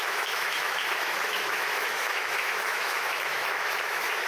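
An audience applauding steadily: many hands clapping together in a large banquet hall.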